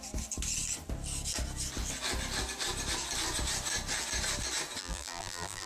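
Hand-held razor-blade scraper scraping old caulk off the edge of a porcelain bathtub in short, quick rasping strokes. The strokes come faster and busier from about halfway through.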